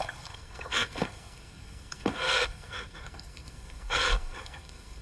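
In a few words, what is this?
breathing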